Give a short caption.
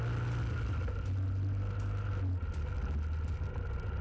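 Paratrike engine running steadily, loud on the onboard microphone.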